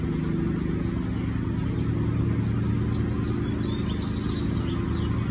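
A steady low hum, with faint short bird chirps over it and a quick run of chirps about four seconds in.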